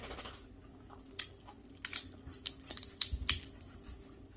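Close-up chewing of crispy food: irregular sharp crunches and crackles, with a soft low thump about three seconds in.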